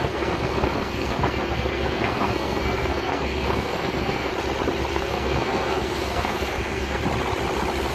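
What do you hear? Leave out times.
Small wooden boat's engine running steadily under way, with water rushing and splashing along the hull as it pushes through choppy waves.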